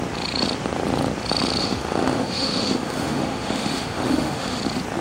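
Domestic cat purring steadily, swelling and fading in a regular cycle about once a second with its breathing.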